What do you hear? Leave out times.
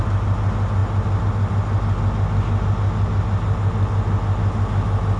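Diesel rail vehicle's engine idling steadily, a low, even throb.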